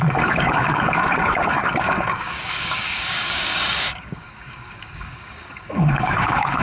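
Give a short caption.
Scuba regulator exhaust.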